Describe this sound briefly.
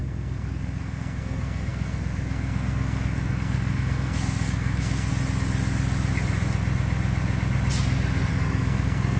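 An engine running steadily with a low, even hum.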